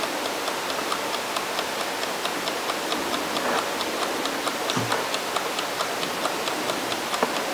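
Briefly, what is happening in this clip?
Mechanical wind-up kitchen timer ticking steadily and faintly, with a couple of slightly louder clicks later on.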